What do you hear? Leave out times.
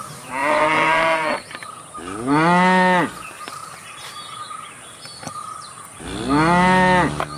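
Cows mooing.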